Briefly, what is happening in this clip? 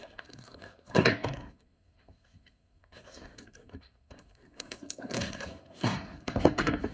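Yellow packing tape and wrapping being peeled and torn off a small cardboard parcel by hand, in irregular rips and crinkles with short pauses.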